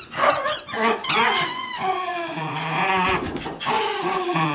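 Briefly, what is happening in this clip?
A corgi and a Shiba Inu growling in play as they tug at a toy between them.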